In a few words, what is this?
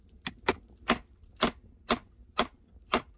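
wood splitting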